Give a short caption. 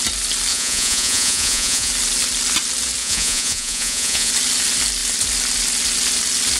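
Shrimp searing in hot butter in a skillet, sizzling steadily as they are turned over with tongs.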